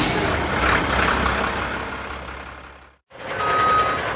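Garbage truck engine rumbling and fading steadily away over about three seconds. After a brief silent gap, a truck's reversing alarm starts beeping at an even pace, two beeps near the end, with the engine running under it as the truck backs up.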